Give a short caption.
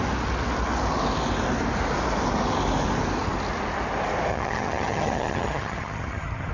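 Road traffic passing at a street crossing, cars running by, with wind buffeting the microphone in a low rumble.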